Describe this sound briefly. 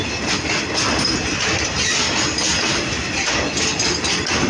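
A long freight train of open wagons rolls past, its steel wheels clattering and knocking over the rail joints in a continuous run of clicks.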